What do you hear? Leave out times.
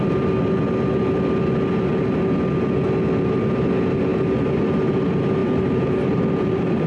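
Steady cabin noise inside a CRJ-200 regional jet on approach: air rushing past the fuselage under the even whine of its rear-mounted General Electric CF34 turbofans, with two constant tones, one low and one higher, held unchanged throughout.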